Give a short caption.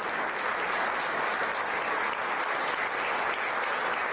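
Audience applauding.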